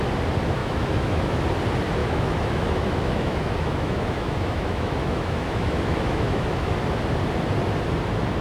公舘村, Lüdao Township - behind the rock
behind the rock, sound of the waves, Traffic Sound
Zoom H2n MS +XY
Lüdao Township, Taitung County, Taiwan, October 2014